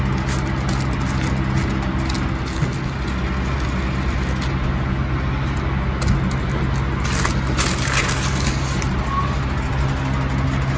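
A steady low hum from a running motor or fan, with a few faint crinkles of a plastic sheet being handled about two-thirds of the way in.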